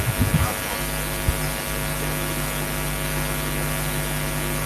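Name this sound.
mains hum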